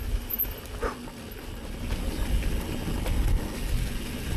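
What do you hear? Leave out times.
Mountain bike riding a leaf-covered dirt trail: tyres running over dirt and leaves, with the bike clattering over rocks and roots and a low rumble that swells and fades.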